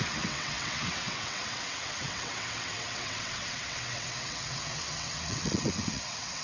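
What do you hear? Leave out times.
Floor-mounted misting fountain nozzles hissing steadily as they spray fine water mist.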